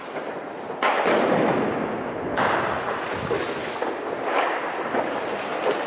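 New Year's Eve fireworks going off: a continuous hissing crackle, with a sharp crack at about a second in and another surge of crackling just after two seconds in.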